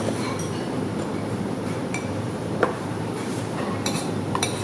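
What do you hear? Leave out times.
Ceramic soup spoon and metal chopsticks clinking against a ceramic soup bowl while eating: about ten sharp, irregularly spaced clinks over a steady background hum.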